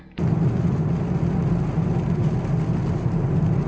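Steady car-cabin road noise while driving on a rain-wet road: a low rumble with hiss from tyres and rain, cutting in abruptly about half a second in.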